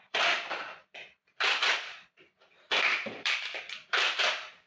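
Nerf Accu-Rival Forerunner, a spring-powered foam-ball blaster, firing repeatedly: about five sharp pops roughly a second apart, each with a short ring-out.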